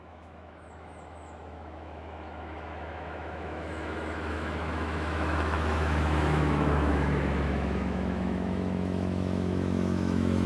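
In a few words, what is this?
rooster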